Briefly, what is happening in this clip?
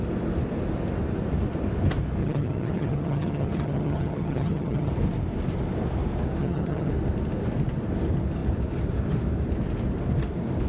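Steady low rumble of tyres and engine heard from inside a moving car, with a few faint ticks.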